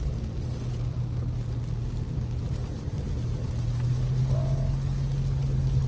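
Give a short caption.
Car driving on a rain-soaked road, heard from inside the cabin: a steady engine drone under an even hiss of tyres on wet pavement and rain on the car.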